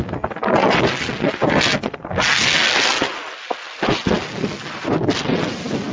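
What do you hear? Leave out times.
Skis scraping and hissing over packed snow on a downhill run, with irregular knocks and rustles.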